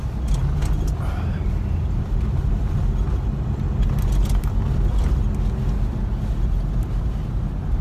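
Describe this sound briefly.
Steady low rumble of a car, heard from inside the cabin, with a few faint clicks.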